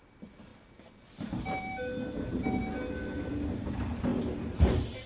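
Keisei 3000-series passenger doors sliding open with a rush of noise about a second in, a two-note door chime sounding twice, and a loud thump near the end as the doors stop, followed by more chime tones.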